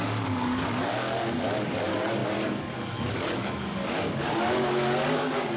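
Monster truck engines revving hard, their pitch rising and falling again and again as the trucks throttle around the dirt arena.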